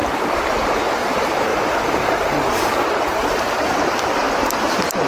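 Steady rushing of running water, with a few short sharp ticks near the end.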